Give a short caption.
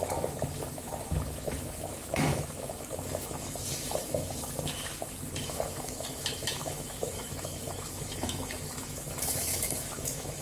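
Kitchen sounds while cooking: a low simmering-like background with scattered clinks and knocks of pots and utensils.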